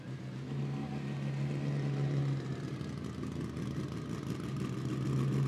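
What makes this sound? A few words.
car engine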